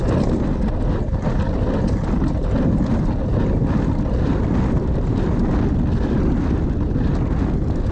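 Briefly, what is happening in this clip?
Wind buffeting the microphone of a handlebar-mounted camera on a bicycle in motion: a loud, steady rumble with no letup.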